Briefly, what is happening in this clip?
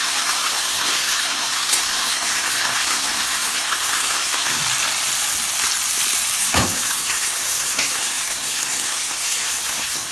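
Chopped onions frying in hot oil in a karahi, a steady sizzle.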